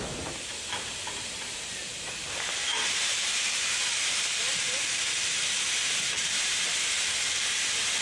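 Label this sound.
steam locomotive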